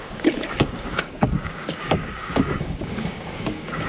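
Irregular knocks and clicks of gear being handled in a small boat, with a brief thin tone about halfway through, as a large pike is held in a landing net over the side.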